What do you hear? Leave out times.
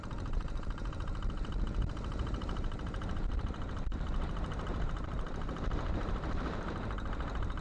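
Kubota diesel engine of a small outrigger fishing boat running steadily under way, with wind rumbling on the microphone and waves splashing in a rough sea.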